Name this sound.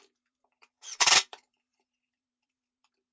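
cordless drill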